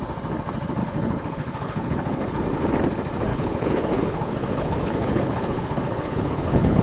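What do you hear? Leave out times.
A vehicle engine running while driving along a road.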